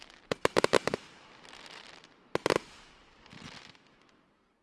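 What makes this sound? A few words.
fireworks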